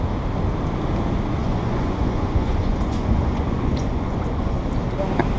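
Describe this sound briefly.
Steady rush of heavy rain on a cabin's roof and windows, heard from inside.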